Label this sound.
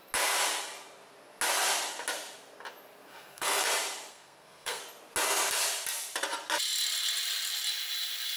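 welding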